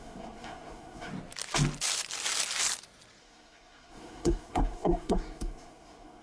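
A sharp knock and about a second of paper crinkling, then a quick run of about five knocks as raw chicken drumsticks are set down one after another on a wooden cutting board.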